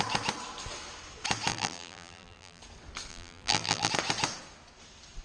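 Airsoft guns firing in rapid bursts of sharp clicks: one burst at the start, another about one and a half seconds in, and the longest near four seconds, with a few single shots between.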